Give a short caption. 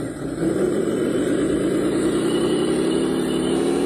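Motors of a 1:8 scale hydraulic RC wheel loader running.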